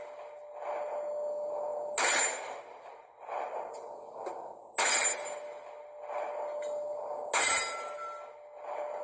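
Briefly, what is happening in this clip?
Five 9mm pistol shots from a Ruger Max 9 Pro.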